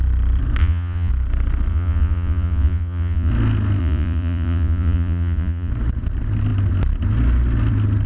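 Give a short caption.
Suzuki DR800 motorcycle's big single-cylinder engine running under way on a dirt trail, heard from the onboard camera as a loud, steady rumble that swells and eases with the throttle.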